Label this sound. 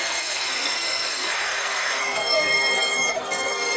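CNC router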